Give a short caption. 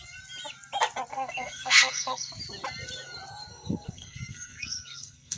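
Domestic chickens clucking near the microphone.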